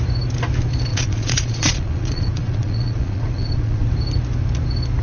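Hard plastic LEGO Technic beams and pins clicking and rattling as a homemade model is handled, with a few sharp clicks in the first half, over a steady low hum.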